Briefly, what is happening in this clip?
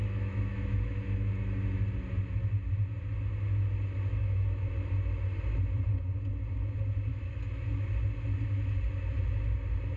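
Mazda NB Miata's four-cylinder engine heard from inside the cabin, its pitch rising and falling as the car accelerates and slows, over a steady low road drone.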